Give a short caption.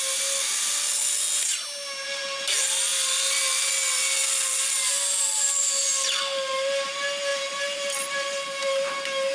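Electric miter saw running and cutting through wooden boards, with a steady motor whine under several long stretches of cutting that are broken by short pauses.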